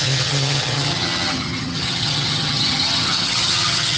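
Demolition derby cars' engines running loud, with a steady low drone and revs that rise and fall about one to two seconds in.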